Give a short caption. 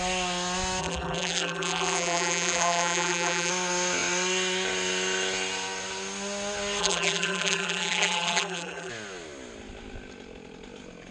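Chainsaw held at high revs, cutting into a large tree trunk, its pitch dipping slightly now and then under load.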